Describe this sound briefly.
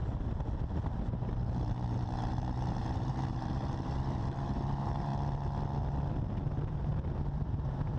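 Exhaust of a 1965 Chevrolet Corvair's air-cooled flat-six, heard close to the tailpipe while driving.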